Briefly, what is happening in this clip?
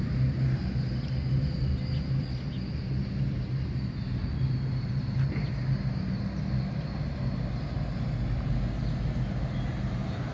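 Steady low rumble of a motor vehicle's engine running, unchanging in pitch throughout.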